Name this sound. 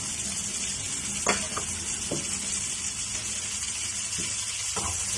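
frying pan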